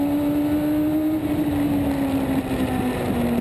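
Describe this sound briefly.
Race car engine heard from onboard, running hard at high revs around an oval. Its note climbs steadily along each lap.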